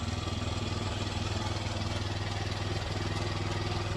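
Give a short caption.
Engine of a Norwood Frontier OS23 portable bandsaw mill running steadily.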